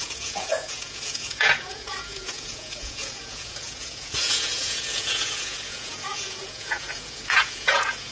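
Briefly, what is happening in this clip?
A spoon scooping crumbly cooked chicken mince out of a non-stick frying pan and packing it into hollowed tomatoes.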